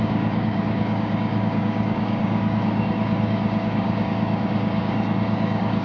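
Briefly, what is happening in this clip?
Large truck engine running steadily.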